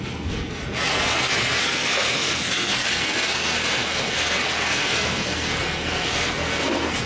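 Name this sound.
plastic bag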